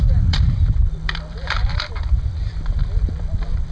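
Several sharp gunshot cracks at uneven intervals, mostly in the first half, from pistols fired elsewhere on the range, over a low rumble.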